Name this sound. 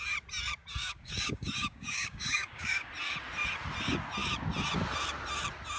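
bird of prey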